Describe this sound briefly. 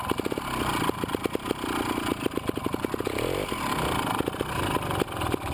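Trials motorcycle engine heard from on board the bike, running at low speed and repeatedly blipped, its pitch rising and falling with each quick rev as the bike is picked over steep, rough ground.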